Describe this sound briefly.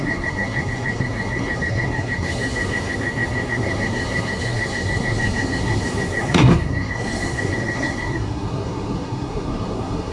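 Class 360 electric train's door-closing warning.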